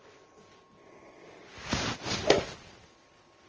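A golf iron swishing through the air in a full practice swing, a short rush of air about halfway in with two peaks close together; no ball is struck.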